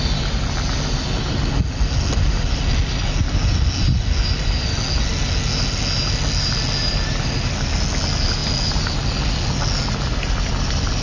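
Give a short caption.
Steady low rumble and hiss of wind buffeting the microphone outdoors.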